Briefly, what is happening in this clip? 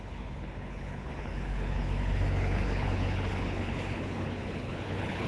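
Road traffic on a suburban main road.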